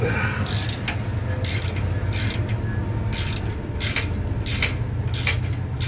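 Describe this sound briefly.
Hand ratchet wrench clicking in short, irregular runs while it turns bolts on a pickup's front bumper mount, over a steady low rumble from a passing train.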